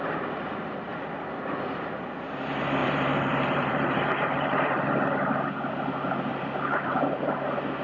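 High-pressure water jet from a Falch jetting machine hissing against a building's facade panels as grime is blasted off. About two and a half seconds in it grows louder and a steady low hum joins it.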